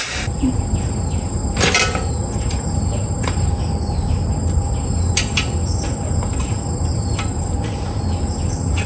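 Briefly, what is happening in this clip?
Insects outdoors giving a steady high-pitched drone over a low hum, with a few sharp metallic clicks and knocks from a wrench working on a bicycle's rear hub.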